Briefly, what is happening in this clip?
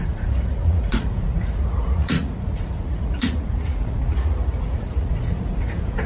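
Hex key working socket-head screws into a mini mill's Y-axis ball-screw bracket: scattered light metallic clicks and ticks of the steel key against the screws and the bracket, over a low steady hum.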